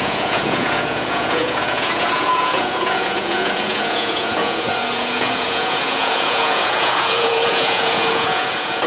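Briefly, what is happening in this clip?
Jomo Electric Railway 700-series electric train approaching and passing close by.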